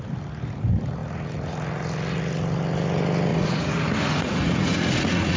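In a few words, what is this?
motorcycle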